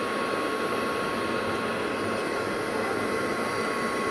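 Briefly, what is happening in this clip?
Homemade 12-volt vacuum cleaner's high-speed 385 DC motor running steadily, a high whine over a rush of air, as it sucks up scraps of paper through its plastic-bottle nozzle.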